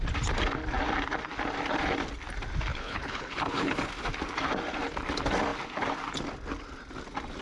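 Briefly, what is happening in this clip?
Mountain bike riding down a rocky, gravelly trail: tyres grinding over rock and loose stones, with frequent knocks and rattles from the bike and wind rumbling on the microphone.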